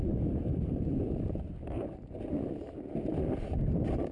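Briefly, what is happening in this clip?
Snowboard sliding over snow off a chairlift unload ramp, heard as uneven low scraping noise mixed with wind buffeting the helmet camera's microphone.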